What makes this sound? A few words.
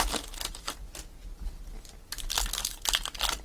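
card pack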